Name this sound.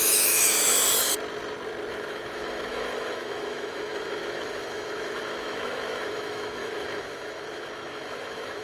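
bench grinder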